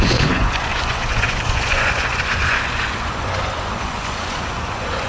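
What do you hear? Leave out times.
Wind buffeting the microphone while a mountain bike rolls down a dirt trail, a steady low rumble of tyres on the dirt.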